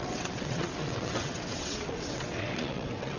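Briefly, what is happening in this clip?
Carrom men being set by hand in the centre of a carrom board: a few faint clicks and slides of the pieces over a steady background hum of the hall.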